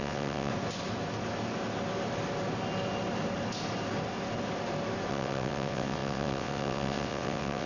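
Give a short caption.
Rubber preformer machinery running steadily with a hum of several steady tones, while a 60 kg batch of shoe-sole rubber compound is loaded.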